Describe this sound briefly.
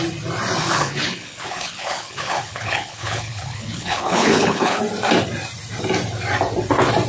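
Silicone spatula stirring and scraping onions and gram flour around a frying pan in irregular strokes, a few of them louder: the besan being roasted with the onions.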